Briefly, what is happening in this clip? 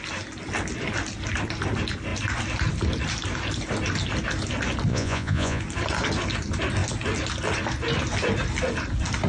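Almost four-week-old puppies eating from a stainless steel feeding pan: faint lapping and small clicks.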